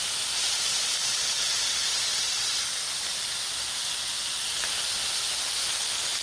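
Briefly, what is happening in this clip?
Cherry tomatoes and garlic sizzling in oil in a hot pan.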